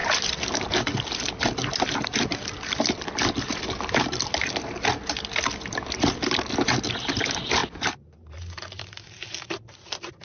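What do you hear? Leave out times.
Hands squeezing and pressing slime, giving dense wet clicking, popping and crackling.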